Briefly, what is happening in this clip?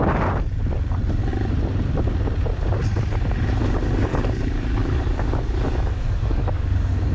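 AJP PR7 adventure motorcycle's single-cylinder engine running at a steady, low pitch while the bike is ridden along a rough gravel track, heard from a camera mounted on the bike.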